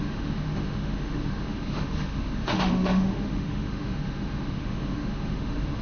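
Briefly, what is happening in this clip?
Steady rumble in the cab of an NS SGM Sprinter electric train.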